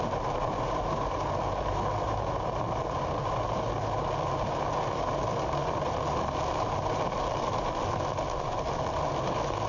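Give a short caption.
Heavy downpour drumming steadily on a car's roof and windshield, heard from inside the moving car along with tyre noise on the flooded road.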